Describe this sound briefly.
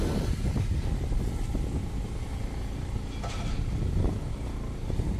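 A 150 cc motorcycle engine running at low road speed on a rough dirt track.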